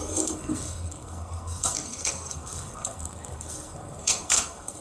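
Steel ladle clinking and scraping against a stainless-steel kadai while stirring the vegetables: a few scattered clinks, the loudest two in quick succession near the end.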